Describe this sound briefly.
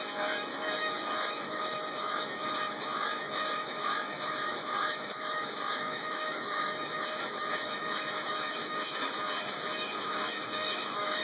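Belt-driven Klotz handle lathe running steadily while its cutter shaves an axe handle out of a wooden blank.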